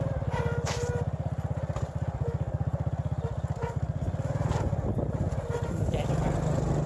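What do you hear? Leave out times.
Steady loud rumbling and crackling of wind buffeting the microphone outdoors.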